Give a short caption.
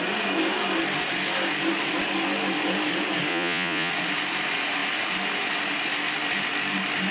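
Hose-fed rotary tyre buffer running with its disc grinding against the rubber inside a bus tyre, buffing the inner liner to prepare it for a patch.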